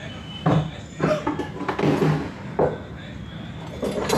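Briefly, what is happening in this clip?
Small hard objects clattering and knocking as a drawer is rummaged through.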